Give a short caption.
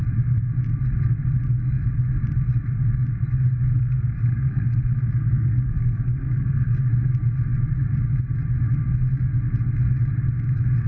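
Steady wind rush and road rumble on the microphone of a camera riding along on a moving bicycle, loud and unchanging throughout.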